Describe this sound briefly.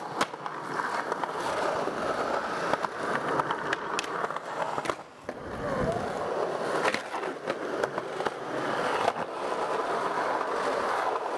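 Skateboards rolling on concrete: a steady wheel rumble broken many times by sharp clacks of tail pops and boards landing.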